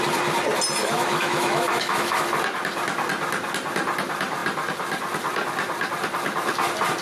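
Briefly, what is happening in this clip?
Mechanical power hammer pounding a red-hot steel blank into a brick trowel.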